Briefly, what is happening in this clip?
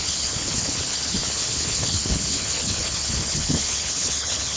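Compressed-air spray gun hissing steadily as it mists a mix of hydraulic oil and diesel onto a truck bed's conveyor chains.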